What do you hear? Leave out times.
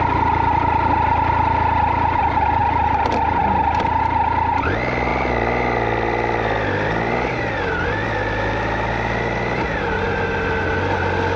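Triumph Tiger 800 XC's three-cylinder engine running as the motorcycle is ridden.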